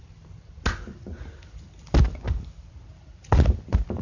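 A handful of dull thuds and knocks at irregular intervals, as lumps of Play-Doh are smashed down by hand.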